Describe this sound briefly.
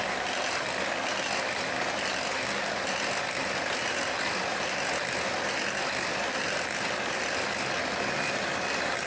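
Electric hand mixer running steadily at an even speed, its two metal beaters whipping cream in a glass bowl.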